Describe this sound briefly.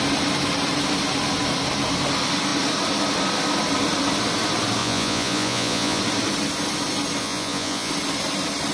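Vertical band sawmill running steadily, its blade cutting lengthwise through a teak log.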